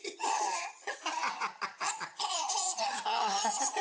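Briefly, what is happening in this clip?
Baby laughing in long bouts.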